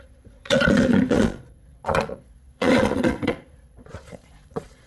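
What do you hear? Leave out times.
Kitchen handling noises.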